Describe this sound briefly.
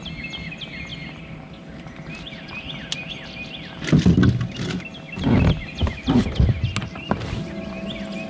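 Birds chirping in the background, with a run of sharp knocks and thumps on the bass boat as the angler handles his catch.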